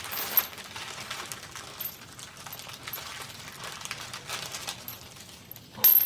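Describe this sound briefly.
Small metal parts of a new sway bar end link kit, its washers, bolt and sleeve, clinking and rattling as they are handled and unpacked, with rustling packaging and a few sharp clicks.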